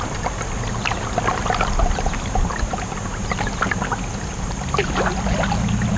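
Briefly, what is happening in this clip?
Water trickling and splashing in small droplets around a kayak's hull as it moves across a lake, over a low rumble.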